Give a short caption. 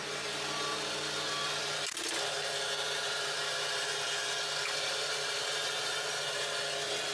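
Mantis 6010 crawler crane's diesel engine running steadily.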